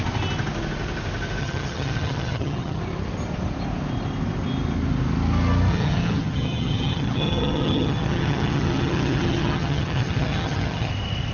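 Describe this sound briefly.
Road traffic passing close by, engine and tyre noise.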